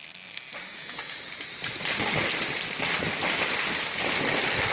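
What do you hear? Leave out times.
Felled beech tree going over.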